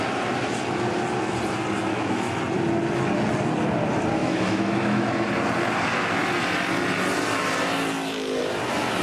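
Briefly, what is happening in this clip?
A pack of eight-cylinder stock cars racing on a dirt oval, several engines running at once at full throttle.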